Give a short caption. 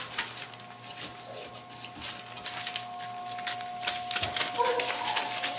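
A litter of puppies whimpering and yipping now and then as they eat kibble from a metal pan and scuffle about on newspaper.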